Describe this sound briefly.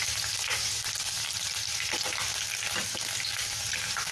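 Nylon sago pearls (sabudana) deep-frying in very hot oil, sizzling steadily with a dense run of small crackles and pops, as a wire-mesh strainer stirs them through the oil.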